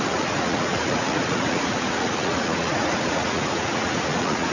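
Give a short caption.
A steady rushing noise with no distinct events.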